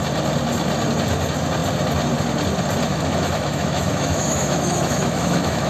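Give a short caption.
Four-wheel-drive John Deere tractor's diesel engine running steadily under load while it pulls a straw baler through a wet paddy field.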